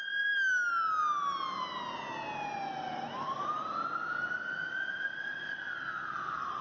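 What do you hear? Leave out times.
Fire truck wail sirens.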